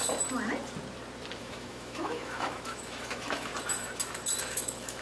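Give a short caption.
A husky whining in several short whines that rise and fall in pitch, with light clicks in between.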